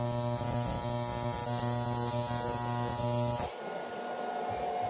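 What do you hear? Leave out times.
AC TIG welding arc on aluminium plate buzzing steadily.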